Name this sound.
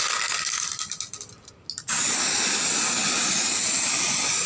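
spray can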